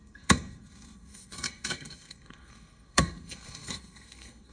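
Hand tools striking hard stony ground while digging out an ACO drain channel: about five sharp, irregular knocks, the loudest about half a second in and about three seconds in.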